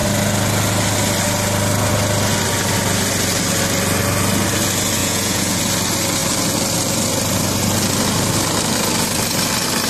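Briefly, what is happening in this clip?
Ferrari 95RS compact tractor's 40 hp Lombardini diesel engine running steadily under load, powering a rear rotary brush cutter as it mows through tall cane and grass.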